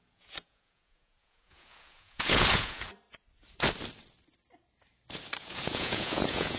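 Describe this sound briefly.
Foam packing peanuts rustling and clattering right against the camera's microphone as it is pushed down into a box of them.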